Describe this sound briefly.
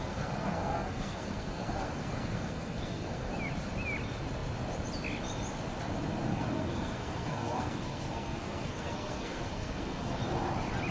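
Steady low rumble of a FedEx Boeing 767 freighter's jet engines as it passes overhead on approach, swelling and easing slowly. Small birds chirp now and then over it.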